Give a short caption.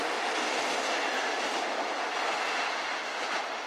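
Class 156 diesel multiple unit running past on the line below, its wheels clicking over the rail joints.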